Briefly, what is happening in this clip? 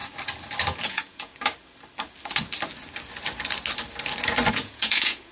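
Irregular clicking and scraping of a screwdriver working the screws out of a metal front panel.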